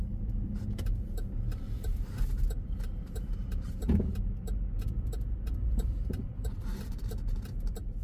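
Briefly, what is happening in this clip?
Car cabin road noise: the engine and tyres give a steady low rumble.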